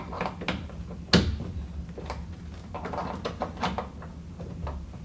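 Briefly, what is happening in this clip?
Light clicks and taps of small parts and a tool being handled against the tub deck around the valve trim.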